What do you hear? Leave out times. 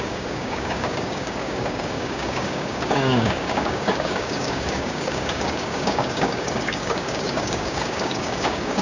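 Heavy rain falling steadily, a dense even hiss with scattered sharp drop taps.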